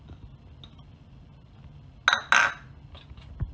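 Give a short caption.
Scattered short rustles and clicks of hands working over a foil-lined baking dish while toppings are sprinkled onto salmon.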